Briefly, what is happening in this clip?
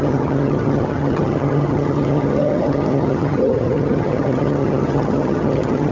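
Steady airliner cabin noise, an even rush of engine and air, with faint rustling and scratching of fingernails on a paper napkin.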